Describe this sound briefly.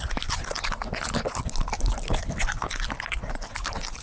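Corgi eating raw food off a plate: wet chewing and biting of raw meat and organ pieces such as kangaroo liver and pork spleen, with many sharp crunches and clicks of teeth.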